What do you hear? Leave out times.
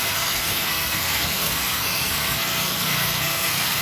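Electric angle grinder with a sanding disc running steadily against a wooden machete handle, shaping it: a continuous hiss of abrasion over the motor's steady whine.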